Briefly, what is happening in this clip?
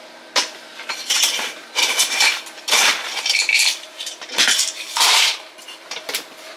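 Small hard objects clinking and clattering as they are handled and set down.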